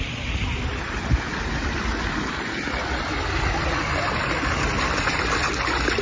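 Floor-fountain water jets splashing onto the wet stone paving, a steady rush of water, with a single short thump about one and a half seconds in.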